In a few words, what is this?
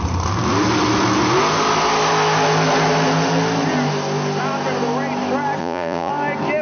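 dragster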